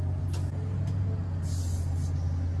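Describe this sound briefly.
Komatsu PC3000 mining excavator working, heard from inside its cab: a steady low drone.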